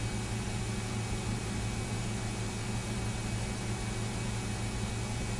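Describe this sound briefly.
Steady, unchanging hiss with a constant low hum and a few faint steady tones: background noise picked up by an open microphone during a screen recording.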